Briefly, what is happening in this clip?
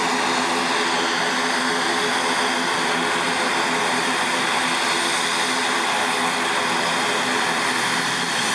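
ATR 72 twin turboprop engines running at taxi power as the airliner taxis past: a steady propeller drone with a high turbine whine on top.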